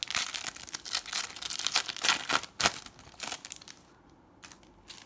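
Foil wrapper of a Panini Adrenalyn XL trading-card pack crinkling and tearing open, a dense crackle for about four seconds, then a couple of faint rustles as the cards are drawn out.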